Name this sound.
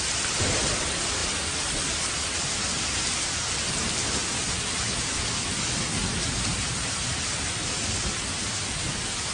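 thunderstorm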